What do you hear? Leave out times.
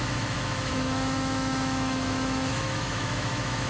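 Cat 335 Next Gen excavator's diesel engine and hydraulics running steadily under work.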